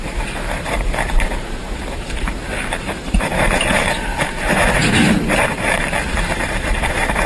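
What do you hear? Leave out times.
Hands working on a galvanized sheet-metal furnace smoke pipe: a few sharp clicks and knocks.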